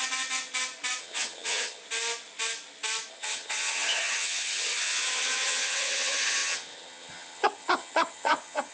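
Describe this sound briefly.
A fixed scooter wheel spun at very high speed by a power tool.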